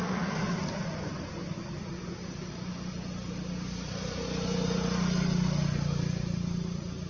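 Motor vehicle engine hum passing by, swelling to its loudest about five and a half seconds in and then fading.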